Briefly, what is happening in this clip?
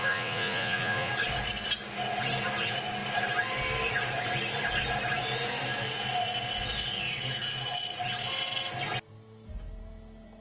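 CNC router carving a wooden bowl: a steady high spindle whine, with the stepper motors' whine gliding up and down in pitch over and over as the cutter sweeps back and forth.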